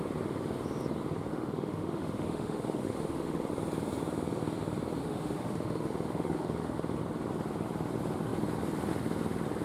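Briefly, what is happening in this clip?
Engine of a motorized outrigger fishing boat running steadily as it heads in from sea, over the wash of the sea.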